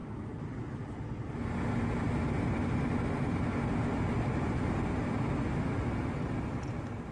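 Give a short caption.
Steady rumble of a moving vehicle with a low hum underneath.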